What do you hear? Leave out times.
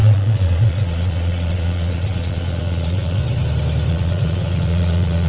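1998 TVR Chimera's Rover-derived V8 cold-started.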